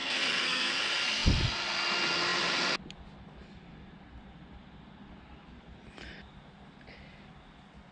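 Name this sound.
angle grinder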